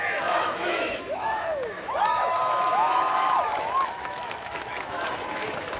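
Crowd of protesters shouting and cheering, with several long, high cries held for about a second each near the middle and scattered claps towards the end.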